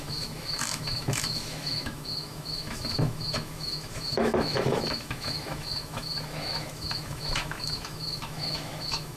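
Scattered metal clicks and knocks from a ratchet and spark-plug socket as a chainsaw's spark plug is loosened and lifted out, with the loudest knock a little before halfway. Behind them a steady high chirping, about three a second, and a low hum.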